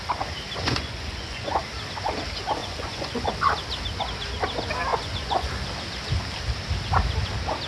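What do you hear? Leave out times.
A hen clucking and chicks peeping, many short calls one after another.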